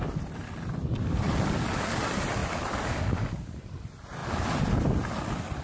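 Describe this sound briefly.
Wind buffeting the microphone and snow hissing and scraping beneath a rider sliding down a groomed ski piste.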